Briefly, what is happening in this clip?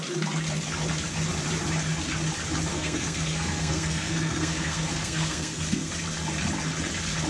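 Water jetting from an open copper tub-spout stub into a bathtub, blowing debris out of a newly installed Moen Posi-Temp shower valve.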